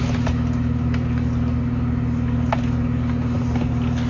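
A steady low mechanical hum throughout, with a few faint light clicks as radio wiring and its connectors are handled.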